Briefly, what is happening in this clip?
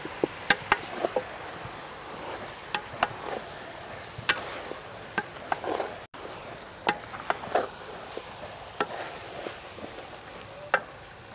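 Chopped raw cow leg sizzling as it goes into a hot metal pot of frying curry paste.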